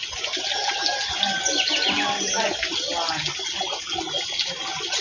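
A steady rush of running water, with birds chirping over it.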